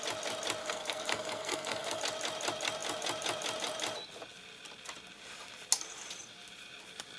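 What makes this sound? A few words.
sewing machine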